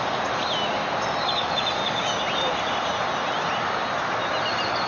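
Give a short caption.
Birds chirping in short bursts of calls over a steady hum of road traffic.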